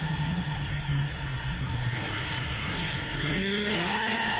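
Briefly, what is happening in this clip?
Arctic Cat snowmobile engine under way, its pitch rising and falling with the throttle.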